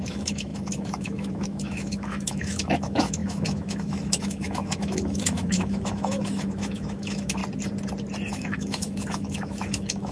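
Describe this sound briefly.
Chewing and mouth sounds of two people eating french fries, a dense run of small clicks and soft crunches, over a steady low hum.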